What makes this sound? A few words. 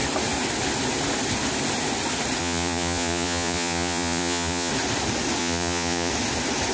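noise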